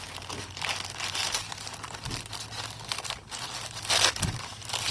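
Tissue paper rustling and crinkling as hands unfold and lift it, in soft irregular rustles with a louder crinkle about three and a half seconds in.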